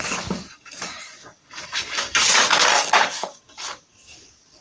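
Paper pages of a picture book rustling and crinkling as they are flipped and handled, in several bursts, loudest from about two and a half to three and a half seconds in.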